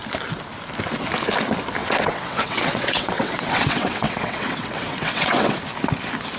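Sheep stepping on grass and nosing into a cardboard box of fruit and vegetables: scattered rustles and crisp clicks.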